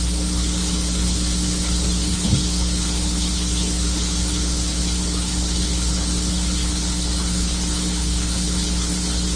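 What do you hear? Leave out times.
Steady electrical mains hum with a constant hiss.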